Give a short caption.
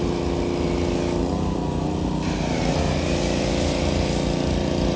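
Pressure washer running steadily, driving a foam cannon that sprays foam onto a car.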